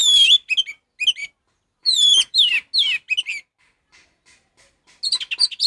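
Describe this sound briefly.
Orange-headed thrush (anis merah) singing in the loud, full 'ngeplong' style.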